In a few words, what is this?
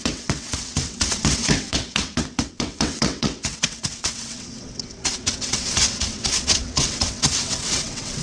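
crushing crackers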